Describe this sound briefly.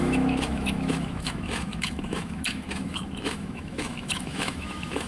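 A person biting and chewing raw cucumber close to the microphone: a run of crisp, irregular crunches.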